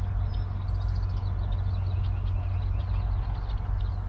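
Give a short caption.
Birds chirping and calling in scattered short notes over a steady low rumble.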